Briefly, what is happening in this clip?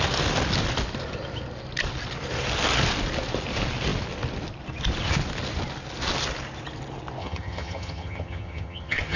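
Hand pruning shears snipping grapevine canes.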